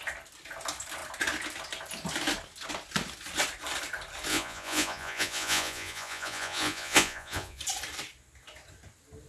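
Water running and splashing, with irregular quick handling noises, as something is washed by hand; it stops about seven and a half seconds in.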